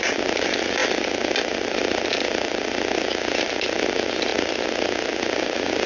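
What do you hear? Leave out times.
Small electric gearbox motor (a Tomy Aero Spider unit) whirring steadily as it drives the plastic Lego Technic gears and tracks.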